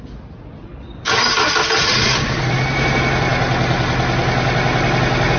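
Car engine cranked by the starter, catching about a second in after a loud burst, then settling to a steady idle. It runs with cylinder 4 dead, its injector unplugged and getting no control signal from the ECM: the cause of the cylinder 4 misfire.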